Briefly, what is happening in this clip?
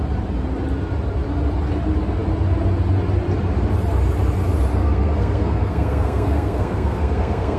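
Interior of an MTR M-Train subway car.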